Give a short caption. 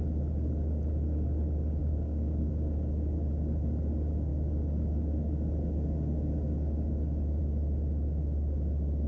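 Cabin noise of a Boeing 737-700 heard from a window seat over the wing: a steady deep rumble from the CFM56-7B engines and rushing air during the climb after takeoff, with a few faint steady tones above it.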